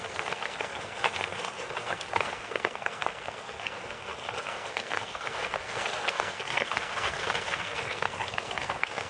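Recumbent bike's tyres rolling over a loose gravel and rock track: a steady, dense crunching crackle of many small stone clicks.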